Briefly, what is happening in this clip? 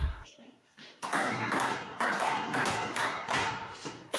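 Table tennis rally.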